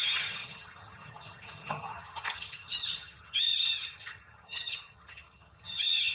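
A series of short, high-pitched animal calls, each rising and falling in pitch, coming about once or twice a second with brief gaps.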